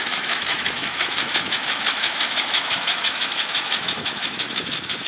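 Quad A1 quadruped robot walking on a paved path: a fast, even ticking, roughly nine a second, that fades as the robot moves away.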